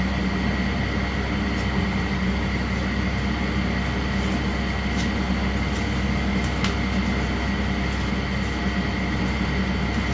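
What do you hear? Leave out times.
Steady electrical hum and hiss of a quiet room.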